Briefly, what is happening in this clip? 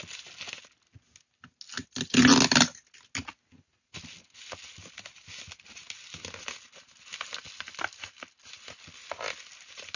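Bubble wrap and plastic crinkling as it is wrapped around a small parcel.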